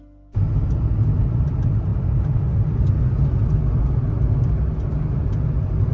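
Steady low rumble of road and engine noise inside a moving car's cabin. It starts suddenly about half a second in, after a brief quiet moment.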